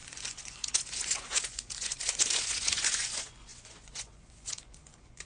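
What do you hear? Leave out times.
Trading card packs being opened and sorted by hand.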